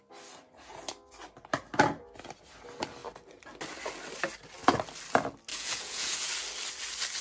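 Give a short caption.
Cardboard box being opened and handled: several knocks and scrapes as the inner box slides out.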